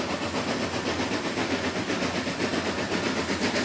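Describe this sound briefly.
A Sentinel steam bus, converted from a 1931 Sentinel DG6P steam waggon, driving under steam. Its two-cylinder double-acting engine gives a fast, even exhaust beat with hissing steam, growing slightly louder as the bus approaches.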